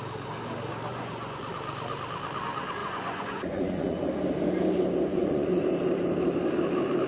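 Radio-controlled tanker truck running, with a steady vehicle sound. About three and a half seconds in, the sound changes abruptly and gets louder.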